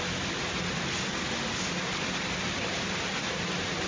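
Steady low background hum and rumble, like distant road traffic, with no pad strikes.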